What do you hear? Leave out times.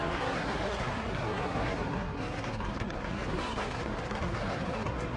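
Wind buffeting the microphone of a phone filming from a moving car, over the car's road and engine noise.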